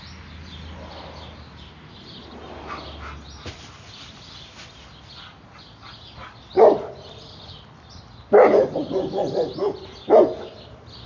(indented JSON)
{
  "title": "Poznan, Mateckigo road - fenced dog",
  "date": "2014-05-21 19:50:00",
  "description": "a dog sensing my presence from behind a steel sheet gate and a brick wall. jumping around, trying to find a way over the wall or under the gate, baying, panting with anger.",
  "latitude": "52.46",
  "longitude": "16.90",
  "altitude": "97",
  "timezone": "Europe/Warsaw"
}